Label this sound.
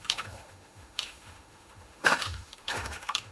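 grass rustling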